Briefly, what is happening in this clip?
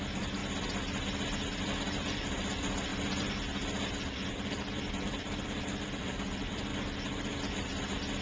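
Porsche 917's air-cooled flat-twelve racing engine idling steadily, its horizontal cooling fan spinning.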